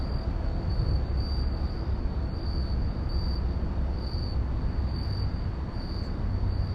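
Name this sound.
cricket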